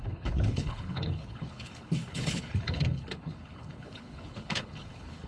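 Wind rumbling on the microphone, with scattered knocks and clicks of the rod and landing net being handled on the boat; one sharp click about four and a half seconds in.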